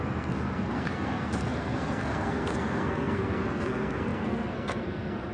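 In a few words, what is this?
traffic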